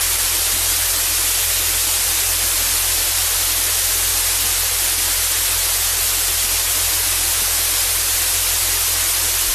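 Loud, steady static hiss over a low electrical hum, unchanging throughout: noise on the live camera's audio feed.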